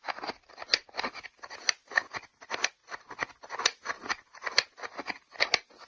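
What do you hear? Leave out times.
Fingers tapping the lid of a small white ceramic salt dish.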